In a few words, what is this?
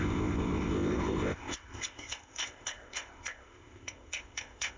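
tractor engine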